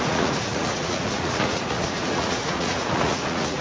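Recycling sorting-plant machinery running: conveyor belts and sorting equipment with a steady, dense clatter and rattle of packaging waste moving along them.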